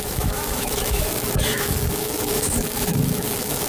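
A steady hum with a handful of short, low, muffled thumps scattered through it.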